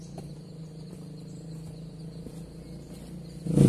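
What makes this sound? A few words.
motorcycle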